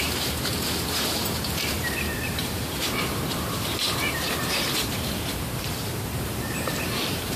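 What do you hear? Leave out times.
Dry maple leaves falling and landing, making faint, irregular light ticks and rustles over a quiet outdoor background.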